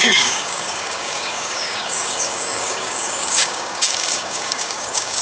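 Birds chirping over a steady outdoor background, with a sharp knock about a third of half a second in and a scatter of short high clicks near the end.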